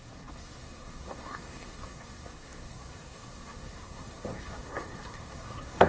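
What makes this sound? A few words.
pouring liquid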